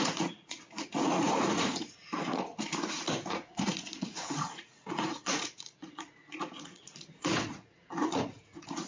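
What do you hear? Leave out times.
A cardboard box being opened by hand: tape torn and peeled, and flaps and packing rustling and scraping in irregular bursts, with a few sharp knocks.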